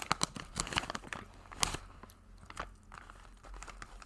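Plastic jerky pouch crinkling and crackling as it is handled, with a quick run of sharp crackles in the first two seconds and sparser ones after.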